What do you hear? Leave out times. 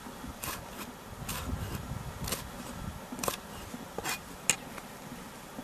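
A cleaver chopping red chilies on a thick round wooden chopping board.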